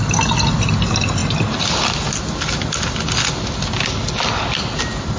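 Water pouring from a plastic bottle into a glass bottle as it fills. From about halfway through, several sharp light clicks and taps follow.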